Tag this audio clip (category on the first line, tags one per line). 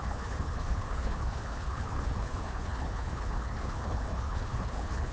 Soundscapes > Nature
phenological-recording
meadow
nature
raspberry-pi